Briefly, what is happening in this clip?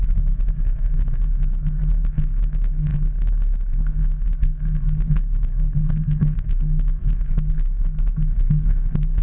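Steady low rumble of wind and riding vibration picked up by a handlebar-mounted camera as a mountain bike rolls along a gravel track.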